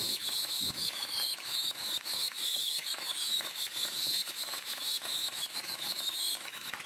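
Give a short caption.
A fireworks cake of over 5000 small whistling rockets (baby whistle rockets) firing nonstop: a dense, wavering high-pitched whistle over a constant crackle of tiny pops.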